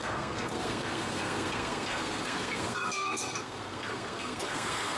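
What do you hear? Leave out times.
QMJ4-30 mobile concrete block machine running: steady mechanical noise from its electric motors, with many small knocks and clicks.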